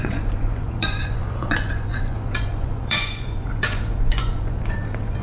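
Metal cutlery clinking and scraping on ceramic dinner plates as people eat: a string of short clinks, the sharpest about three seconds in. A steady low hum runs underneath.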